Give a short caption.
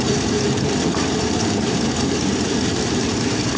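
A motor's low, steady rumble.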